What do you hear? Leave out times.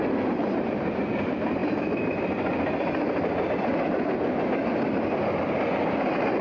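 Freight train cars rolling past close by: a loud, steady rumble and clatter of steel wheels on the rails.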